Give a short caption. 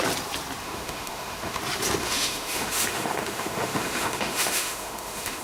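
Footsteps and rustling of leaves and grass as a person walks down a brushy bank.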